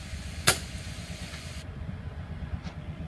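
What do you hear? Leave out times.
Jeep engine running low and steady as the Jeep crawls slowly over a rock ledge.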